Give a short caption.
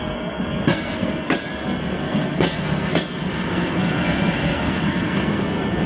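Wheels of a long train of PKP Intercity passenger coaches rolling past, clicking sharply and irregularly over rail joints, with faint wheel squeal.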